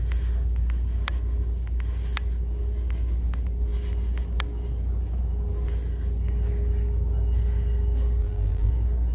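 Steady low rumble with a faint steady hum, broken by a few sharp crackles in the first half that come from a faulty microphone.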